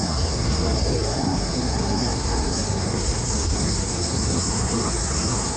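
Steady high buzzing of cicadas in the trees, over the low rumble of a pet stroller's wheels rolling on brick paving.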